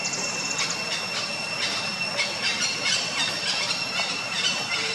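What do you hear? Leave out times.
Insects droning with a steady, high-pitched whine, with scattered short chirps and clicks over it.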